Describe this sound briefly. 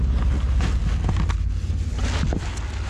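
Rummaging through trash inside a dumpster: plastic bags crackling and items being shifted and knocked about in short, irregular bursts.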